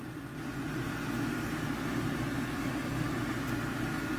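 Steady low noise that starts and cuts off abruptly.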